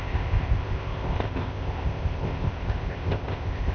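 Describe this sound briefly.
Running sound inside a Yagan Railway 6050-series electric railcar under way: a steady low rumble of the wheels on the track, with frequent clicks over the rail joints and a faint steady tone.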